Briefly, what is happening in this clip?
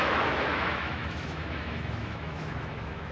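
Tiger attack helicopter firing unguided 70 mm rockets.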